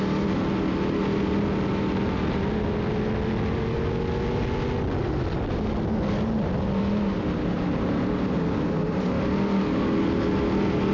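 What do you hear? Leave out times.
Heard from inside the cockpit of a 602 Sportsman dirt modified at racing speed: its GM 602 crate V8 runs hard, the pitch climbing down each straight and dropping briefly as the driver lifts for the turns, several times over.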